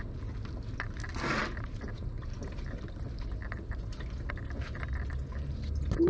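Hands working the upper radiator hose at its corroded connection on the radiator: small clicks and scraping, a hissing scrape about one and a half seconds in, and a short pitched squeak near the end.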